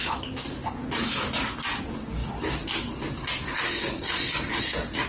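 Close-miked chewing of a mouthful of rice and raw long beans with peanut sambal: irregular crisp clicks and wet mouth noises.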